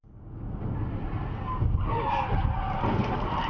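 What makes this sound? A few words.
tire squeal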